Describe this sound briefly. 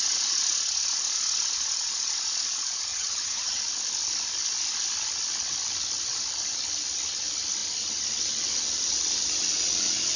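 Compressed air hissing steadily from a hose-fed air blow gun aimed at a fidget spinner, driving it to spin fast.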